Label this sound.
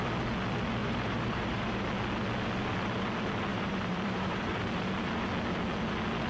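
aircraft engine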